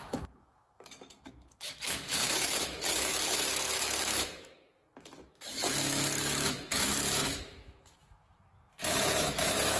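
Ridgid 18V cordless impact driver hammering nuts down on U-bolts, in three bursts of about two seconds each.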